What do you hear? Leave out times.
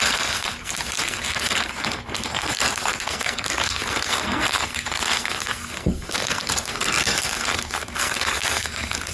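Kraft paper bags rustling and crinkling as they are handled, folded and pressed flat.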